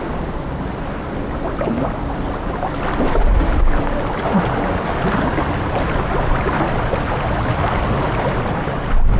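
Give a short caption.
Small sea waves washing onto a gravel beach, rising and falling in slow surges with a low rumble as each one breaks.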